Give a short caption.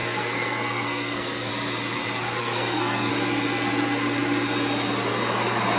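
Vintage Hoover Concept upright vacuum cleaner running steadily: a constant motor hum under the noise of rushing air.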